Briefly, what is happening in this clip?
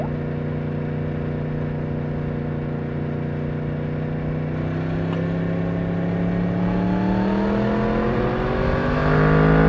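Yamaha MT-10's crossplane inline-four engine through its stock exhaust, heard while riding.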